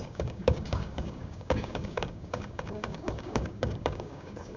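Foam sponge dabbing acrylic paint through a plastic stencil onto a stretched canvas: quick irregular taps, several a second, thinning out near the end.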